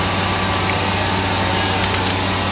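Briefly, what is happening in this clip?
A bus engine idling: a steady low hum that does not change.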